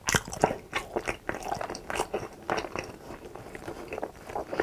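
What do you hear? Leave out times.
A person chewing a mouthful of sauce-glazed chicken close to a clip-on microphone, with many sharp mouth clicks at an irregular pace.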